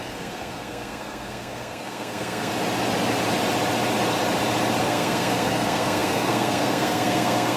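Steady engine-room machinery drone with a few constant humming tones. It grows louder about two and a half seconds in, then holds.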